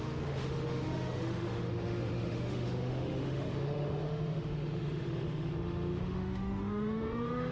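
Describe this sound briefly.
Gabro Stage 3 tuned Aprilia Tuono V4 engine being ridden hard through the gears.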